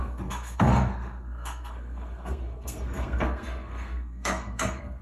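Knocks and clicks of a ceiling exhaust-fan vent cover being handled and pulled down on its spring clips, with one sharp knock about a second in.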